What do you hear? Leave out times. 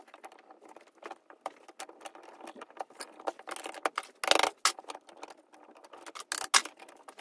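Metal parts clinking, knocking and scraping as a combat robot's drum weapon, with its bearings and spacers, is worked by hand into the chassis.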